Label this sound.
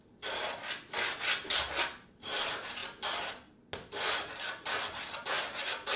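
hand plane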